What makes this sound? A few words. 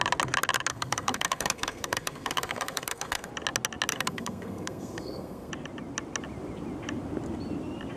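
camera handling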